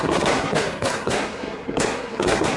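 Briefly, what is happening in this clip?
Funke Blitzgewitter firework battery firing.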